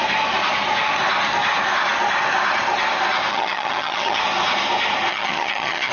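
H0-scale model freight train, with a model steam locomotive and wagons, rolling along the layout's track. It makes a steady rolling rattle of metal wheels on the rails, with light clicking throughout.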